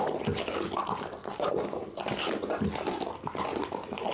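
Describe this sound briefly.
Pit bull chewing and smacking its lips close to the microphone: a steady run of irregular wet clicks and smacks.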